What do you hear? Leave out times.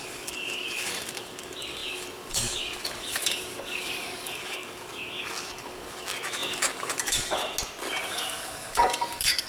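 Scattered metallic clicks and clinks of a brake pad retaining pin and spring clip being worked into a Porsche 997 rear brake caliper by hand.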